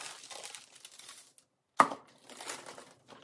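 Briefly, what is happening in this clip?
Plastic bag crinkling.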